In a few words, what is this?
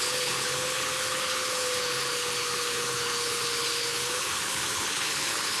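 angle grinder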